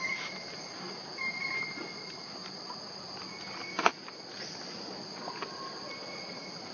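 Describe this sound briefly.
Steady high-pitched insect chorus.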